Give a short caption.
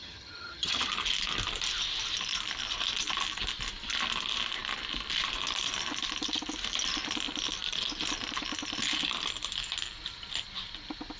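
Plastic ball rattling and rolling around inside a cat's circular track toy as the cat bats at it. It comes in bursts of clattering.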